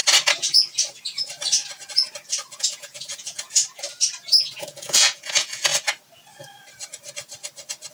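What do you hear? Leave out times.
Small lemons being halved with a knife on a cutting board.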